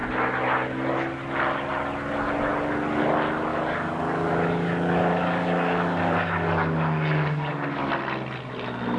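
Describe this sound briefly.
Spitfire RW382's Merlin V12 piston engine running at full display power as the fighter flies overhead. The engine note slides down and back up in pitch several times as the aircraft passes and turns.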